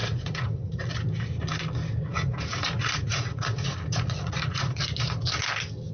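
Scissors snipping through a thin decor transfer sheet in a run of short cuts, a few a second, the loudest snips near the end.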